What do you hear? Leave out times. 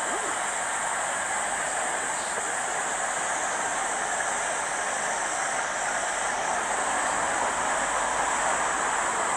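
Steady outdoor background noise: an even rushing hiss, unchanging throughout, with no distinct events standing out.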